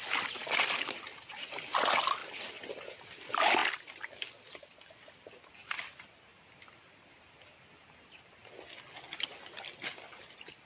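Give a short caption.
Muddy water sloshing and splashing as hands work in a small flooded hole.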